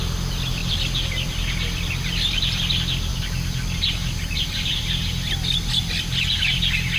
大河社區, Sanwan Township - heavy locomotives
Mountain road, There was a lot of heavy locomotives in the morning of the holidays, The sound of birds, Binaural recordings, Sony PCM D100+ Soundman OKM II
Miaoli County, Taiwan